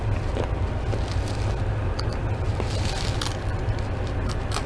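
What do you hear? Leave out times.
Close-up eating sounds: chewing french fries, with scattered small crisp clicks and wet mouth noises over a low steady hum.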